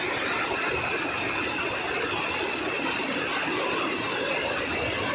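Steady rushing of a small waterfall splashing down onto rocks: an even, unbroken noise.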